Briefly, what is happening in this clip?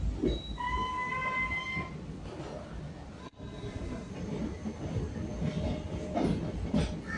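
DEMU passenger train running along the track, heard from inside a coach: a steady low rumble with irregular knocks from the wheels.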